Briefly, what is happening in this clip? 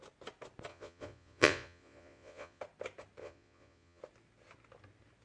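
Irregular plastic clicks, taps and knocks as a chainsaw's air filter and plastic top cover are fitted and pressed into place by hand.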